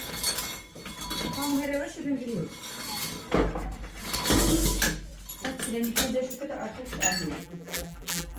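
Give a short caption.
Knife cutting and scraping at the white plastic nozzle of a sealant tube against a granite countertop: a long series of short, sharp clicks and scrapes.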